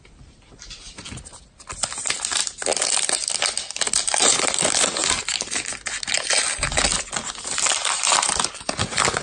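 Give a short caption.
A sealed baseball card pack being torn open and its crinkly wrapper worked by hand.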